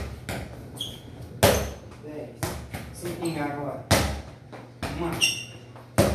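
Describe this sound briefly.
A football being headed and struck back and forth.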